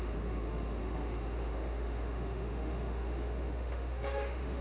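Nissan Diesel truck's engine running steadily at close range as it tows its trailer, a loud low drone mixed with road noise. A vehicle horn toots twice near the end.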